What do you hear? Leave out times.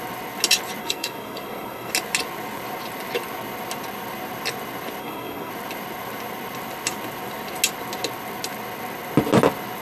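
A few scattered small clicks and light taps over a faint room hiss.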